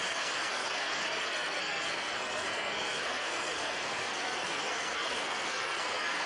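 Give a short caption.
Steady rushing noise of a storm-whipped sea, with waves and surf breaking.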